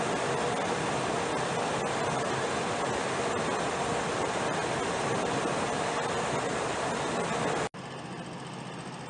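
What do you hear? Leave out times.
Ford 6.8-litre V10 gasoline engine running steadily.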